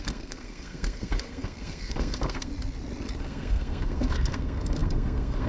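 Wind rumbling on the camera microphone while a Giant Reign mountain bike rolls down a rocky trail, the frame rattling with many sharp clicks and knocks. The noise grows louder from about three and a half seconds in.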